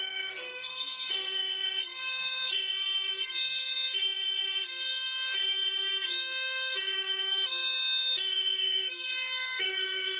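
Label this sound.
police siren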